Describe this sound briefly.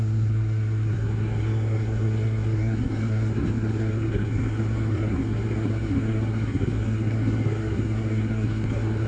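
Typhoon TL-32 ultralight aircraft in flight, its engine and propeller running with a steady, unbroken drone and a strong low hum.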